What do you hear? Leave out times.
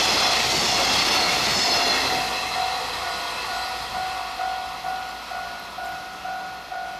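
Level-crossing alarm bell ringing in a steady pulse while an EF66 electric locomotive and a long container freight train pass at speed, the wagons rumbling and clacking over the rail joints.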